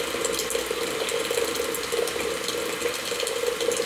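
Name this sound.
samovar tap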